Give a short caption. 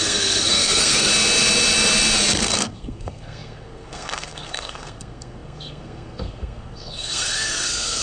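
Cordless drill driving screws through the fan's mounting flange into the RV roof: several runs of motor whine, each rising in pitch as it spins up.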